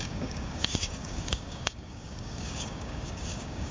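Four sharp clicks within about a second, near the start, over a steady low rumble.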